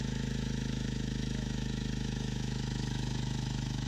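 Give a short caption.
ATV engine running loudly at a steady idle, with an even, unchanging note.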